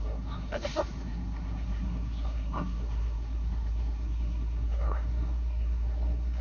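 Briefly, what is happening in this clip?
Heavy trailer truck's diesel engine running at low revs as the loaded rig pulls slowly away, a steady low drone that grows a little louder.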